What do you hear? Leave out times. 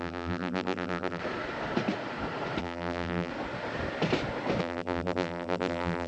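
Electric narrow-gauge Bernese Oberland Railway train running, heard from on board.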